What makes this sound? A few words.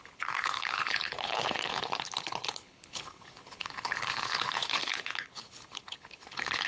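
slime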